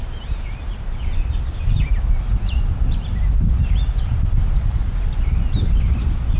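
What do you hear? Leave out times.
Many birds chirping and singing in short scattered notes, over a low rumble of wind buffeting the microphone in gusts.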